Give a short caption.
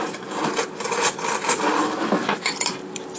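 Metal spoon clinking and scraping against a ceramic bowl as raw chicken wings are mixed into their marinade: quiet, irregular clinks and short scrapes.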